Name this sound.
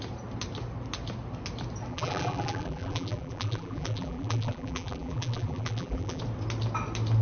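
jump rope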